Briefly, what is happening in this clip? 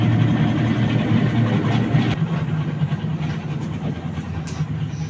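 Top-loading washing machine running with a steady low churning hum.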